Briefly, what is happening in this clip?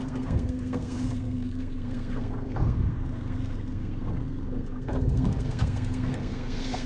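Fishing boat's engine idling steadily with a constant hum, with scattered short clicks and knocks over it.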